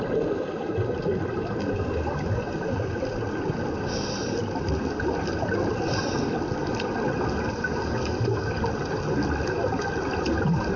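Scuba divers' regulator bubbles heard underwater: a steady gurgling rumble of rising exhaust bubbles, with short high hisses at the start and again about four and six seconds in.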